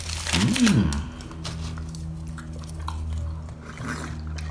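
Close-up chewing and biting into a foil-wrapped burrito, with the aluminium foil crinkling; the crackling is loudest in the first second, then thins to scattered faint clicks.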